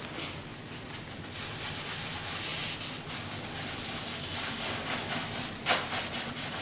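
Wide paintbrush scrubbing paint onto a canvas in repeated back-and-forth strokes, with one sharper stroke about five and a half seconds in.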